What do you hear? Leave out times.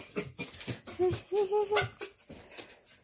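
Excited toy poodles whimpering and snuffling while jumping up and licking in greeting, with short repeated pitched cries and quick rising whines.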